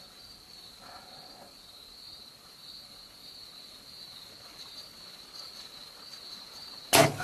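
A steady high insect drone, crickets, over otherwise quiet woods. About seven seconds in, a sudden loud sharp snap and clatter as the compound bow is shot at the bear.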